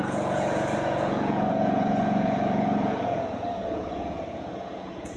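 Toro 1642Z zero-turn riding mower running, then shut off about two and a half seconds in and winding down, with a faint whine that drops in pitch as it slows.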